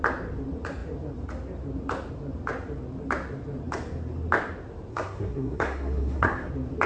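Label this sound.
rhythm beats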